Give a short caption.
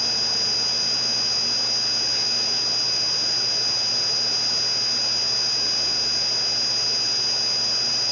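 Steady background hiss with a thin, high, unchanging whine: the electrical noise floor of the recording, with no other sound.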